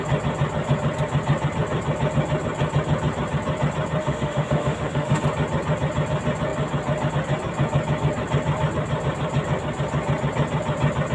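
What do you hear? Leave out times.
A trawl fishing boat's engine running steadily with an even pulsing beat.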